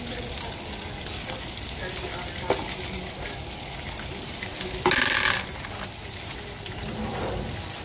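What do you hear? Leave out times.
Cubed slab bacon frying in a hot skillet, a steady crackling sizzle.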